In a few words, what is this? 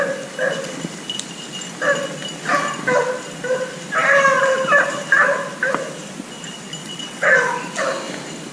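beagle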